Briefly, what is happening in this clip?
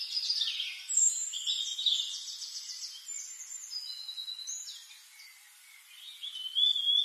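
A songbird singing, high-pitched.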